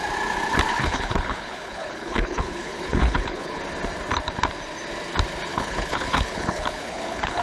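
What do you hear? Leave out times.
Onboard sound of a Sodi racing go-kart at speed.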